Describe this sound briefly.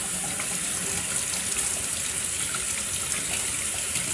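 Kitchen tap running onto a water-filter cartridge held in the stream, splashing into a stainless steel sink.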